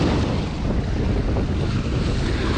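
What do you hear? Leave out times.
Wind buffeting the microphone over small waves washing and splashing against shoreline riprap rocks.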